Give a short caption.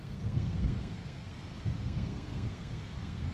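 Rain falling steadily, with low thunder rumbling underneath and swelling a few times.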